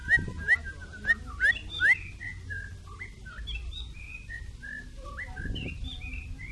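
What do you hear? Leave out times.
White-rumped shama (murai batu) singing.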